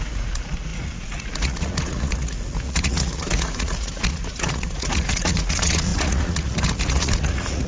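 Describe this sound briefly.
Mountain bike riding down a rough dry dirt singletrack: a steady low rumble of wind and tyres on loose dirt, with frequent sharp rattles and clacks as the bike jolts over stones and ruts.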